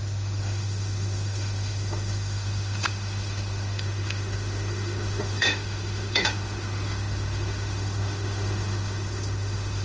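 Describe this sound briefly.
Steady low hum of kitchen room noise.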